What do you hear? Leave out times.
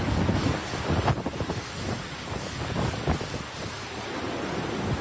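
Loud rushing wind and water, as in a storm, running as a dense, uneven roar with many small gusts and splashes.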